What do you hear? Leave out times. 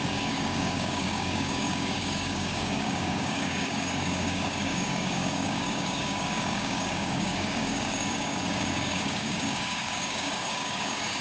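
Eurocopter AS350 helicopter running on the pad with its main rotor turning: a steady turbine whine over the rotor's low rumble.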